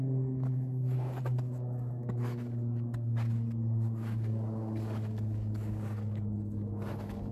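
Footsteps crunching through snow, a few uneven steps, over a steady low drone with a few overtones that is the loudest thing throughout.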